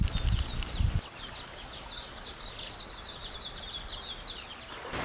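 A small bird chirping in quick runs of high, short notes. Strong low thumps come in the first second, and a steady rushing hiss cuts in near the end.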